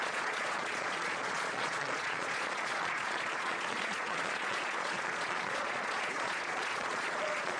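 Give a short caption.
Audience applauding steadily and thickly.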